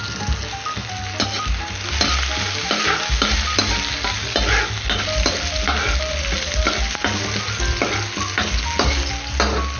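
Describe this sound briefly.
Sliced red onion and garlic sautéing in hot oil in a metal pan: a steady sizzle, broken by frequent sharp clicks and scrapes as the food is stirred against the pan.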